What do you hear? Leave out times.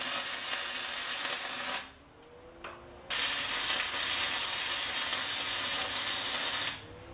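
MIG (wire-feed) welder arc crackling steadily as a bead is run on a corner joint of square steel tubing.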